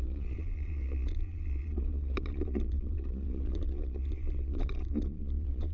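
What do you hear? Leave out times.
Wind buffeting the microphone of a camera mounted on a mountain bike in a loud, steady rumble, with scattered clicks and rattles from the bike rolling over gravel.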